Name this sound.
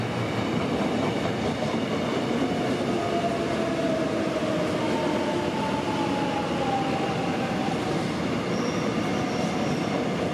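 train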